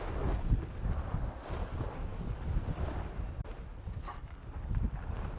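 Wind buffeting the microphone: a low, uneven rumble that rises and falls with the gusts.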